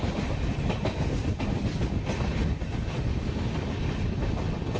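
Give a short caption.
Express train running at speed, heard from beside the coach: a steady rumble of wheels on rail with a rapid clickety-clack over rail joints and points.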